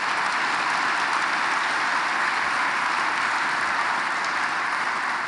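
Audience applauding, dense steady clapping that dies away near the end.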